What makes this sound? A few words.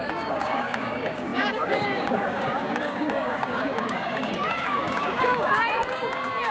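crowd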